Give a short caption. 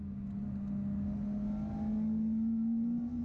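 Honda Integra DC5 Type R's four-cylinder engine, with aftermarket intake and full exhaust system, heard from inside the cabin while driven hard on track. It pulls to high revs, its pitch climbing steadily and dropping sharply several times as the gears change.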